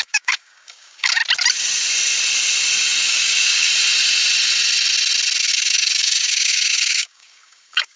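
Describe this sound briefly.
Lathe tool cutting the tread of a miniature steam locomotive's tender wheel.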